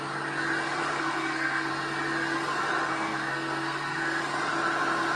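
Hoover Concept One U333 upright vacuum cleaner running steadily while pushed over carpet: a constant motor hum and rush of air, its transmission freshly rebuilt.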